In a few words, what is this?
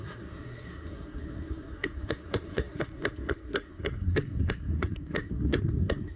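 hammer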